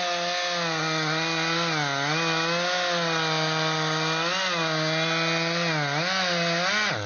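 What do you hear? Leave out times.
Stihl MS 500i fuel-injected two-stroke chainsaw at full throttle cutting through a log, its pitch sagging and recovering over and over as the chain bites in under load.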